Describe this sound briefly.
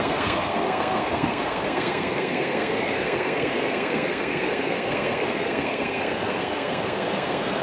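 Shallow river rushing steadily over rocks and small rapids.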